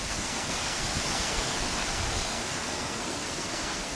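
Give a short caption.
Typhoon wind rushing steadily through the trees, swelling and easing, with irregular gusts rumbling on the microphone.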